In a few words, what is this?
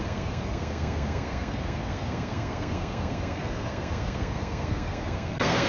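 stream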